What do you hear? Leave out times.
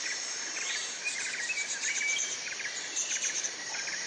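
Nature ambience: many birds chirping and calling over a steady high insect drone.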